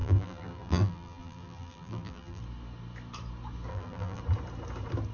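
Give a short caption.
Kitchen knife cutting raw chicken on a plastic cutting board: scattered light knocks and taps.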